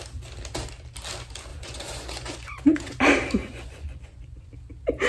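A baby's brief vocal sounds: a short cluster of small pitched noises and a breathy burst about three seconds in, then another short sound near the end, over quiet room noise.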